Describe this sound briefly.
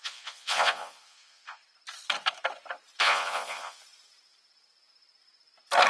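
Dry cut branches and brush crackling and snapping in irregular bursts as firewood is gathered, broken and tossed on a littered slope.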